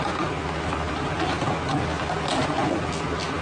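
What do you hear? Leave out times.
Irregular light clicks and clatter of plastic makeup compacts and packaging being handled and set down.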